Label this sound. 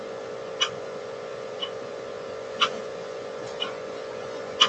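clock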